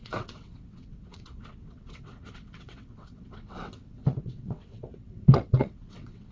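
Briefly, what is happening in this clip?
A spoon scooping thick mascarpone cream from a bowl and spreading it into a dish: soft, sticky sounds with scattered light knocks of the spoon against the bowl.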